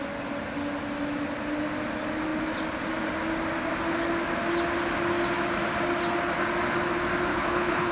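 EP07 electric locomotive with its passenger train rolling slowly in along the platform: steady running noise with a low hum that rises slowly in pitch, and a faint high steady tone above it.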